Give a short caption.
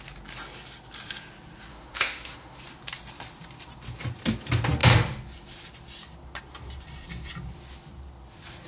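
Hands working inside a desktop PC case: scattered clicks and knocks of parts being handled.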